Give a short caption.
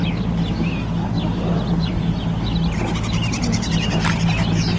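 Small herd of goats moving about a dirt pen ahead of a herding dog: scattered hoof steps and animal noises, over a steady low hum with many short high chirps.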